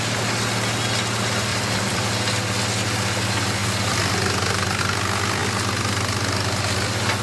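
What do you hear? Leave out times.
Large trailer-mounted wood chipper running at full speed with the crane tractor feeding it: a steady, loud engine drone with a low hum, under the noise of logs being chipped.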